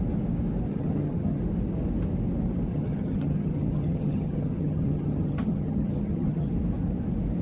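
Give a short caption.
Steady cabin noise inside an Airbus A320 in flight: the drone of engines and airflow with a low, even hum.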